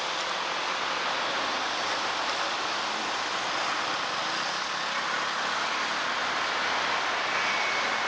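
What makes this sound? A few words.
road traffic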